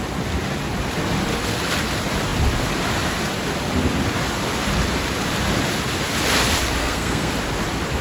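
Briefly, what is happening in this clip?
Sea surf washing steadily, with a low, gusting rumble of wind on the microphone.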